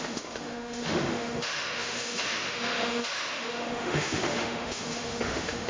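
Automatic carton packing machine running: sharp hissing bursts about once a second, with metallic knocks from its moving parts, over a steady machine hum.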